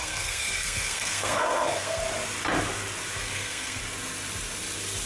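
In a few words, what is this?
frying batter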